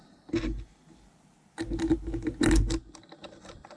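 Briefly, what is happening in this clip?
Small metal headlight bracket parts being handled and slotted together on a workbench: a series of light clicks, taps and scrapes, in clusters with short quiet gaps between.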